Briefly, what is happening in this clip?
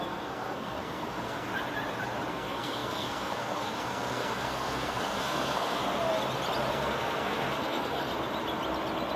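Steady noise of street traffic.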